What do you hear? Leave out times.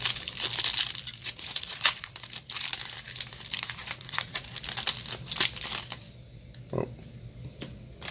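Foil wrapper of a Pokémon trading-card booster pack crinkling and tearing as it is ripped open and the cards are slid out.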